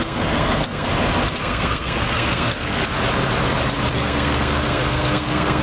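EMD diesel switcher and road-switcher locomotives (an MP15AC and a GP38-2) running past close by, their engines humming, with irregular knocks from wheels on the rails. About three and a half seconds in, a steady engine tone rises out of the rumble.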